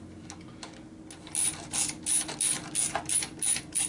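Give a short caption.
Hand ratchet clicking as cover bolts are run down.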